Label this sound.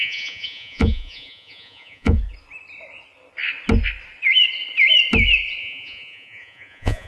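miniature bricks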